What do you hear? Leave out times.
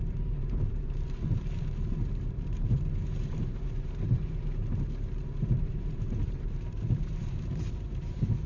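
Heavy rain drumming on a car's roof and windscreen, heard from inside the car, over a low steady rumble.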